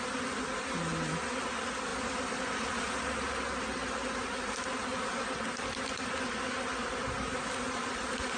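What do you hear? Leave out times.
Steady hum of a honeybee colony in an open hive that is preparing to swarm, many bees buzzing over the exposed frames.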